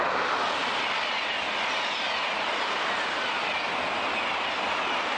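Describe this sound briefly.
Thalys PBA/PBKA high-speed trainset passing.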